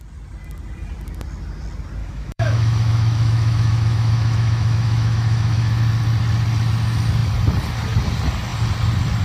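Steady low drone of Union Pacific diesel locomotive engines running. It fades in, then jumps louder at a cut about two and a half seconds in.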